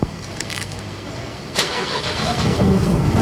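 Minibus engine running with a low rumble. A sharp knock comes about one and a half seconds in, after which the engine sounds louder.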